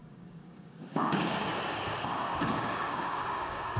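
Racquetball being hit in an enclosed court: a sharp crack about a second in, then further strikes of the ball off racquet and walls, each echoing loudly around the hard-walled court.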